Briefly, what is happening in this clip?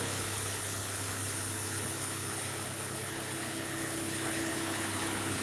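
Detroit Diesel 4-53T, a mechanically governed four-cylinder two-stroke turbo diesel, running steadily at a constant speed on an engine dyno.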